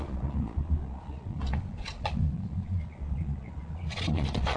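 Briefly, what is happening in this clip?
Scattered sharp clicks and light knocks over a low rumble as a pickup's wheel is handled and turned on its hub.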